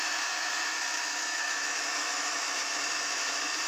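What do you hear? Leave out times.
Motor-driven meat grinder running steadily: a constant mechanical hum with a few steady whining tones as it forces soft jelly, gum and rice cake through its cutting plate.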